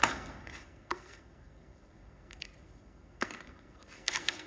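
Hard plastic clicks and knocks of cordless drills being handled: a sharp click just after the start, a few scattered taps, and a quick run of clicks near the end. No drill motor runs.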